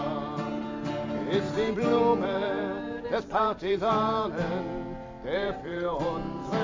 Michael Kühl, Mitglied der VVN-BdA, spielt Bella Ciao
Hamburg, 1 August 2009